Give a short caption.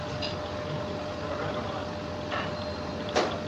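Steady machine hum with a constant faint tone.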